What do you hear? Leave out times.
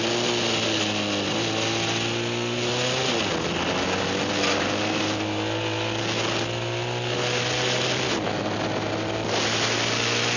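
Yamaha XS650 parallel-twin engine of a vintage racing sidecar at race pace, heard onboard. The engine note climbs under acceleration and drops sharply at each gear change and into corners, over heavy wind noise on the microphone.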